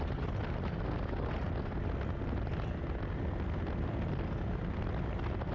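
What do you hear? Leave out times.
Addictor 190 mini boat's Tohatsu 30 outboard opening up.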